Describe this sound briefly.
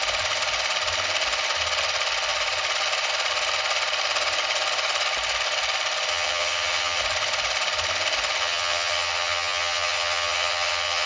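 Film projector running: a steady mechanical whirr with hiss and a faint flickering low rumble.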